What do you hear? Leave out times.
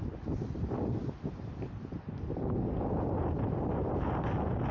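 Strong wind buffeting the microphone: a loud, low rumble that rises and falls in gusts, dipping briefly a few times.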